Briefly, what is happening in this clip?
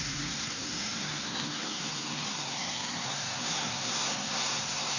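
Superfarm pulling tractor's diesel engine at full throttle during a pull.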